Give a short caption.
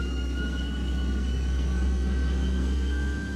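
Turbocharged Honda City i-VTEC engine running under load on a chassis dyno.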